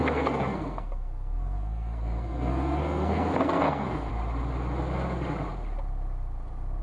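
Nissan X-Trail's engine revving hard in two surges while its wheels spin in snow, then easing back. The car is hung up diagonally and the wheels are losing traction.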